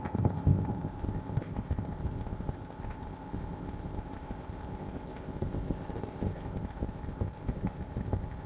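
Boat motor running steadily with a constant whine while trolling, over irregular low knocks and splashing of water against the hull.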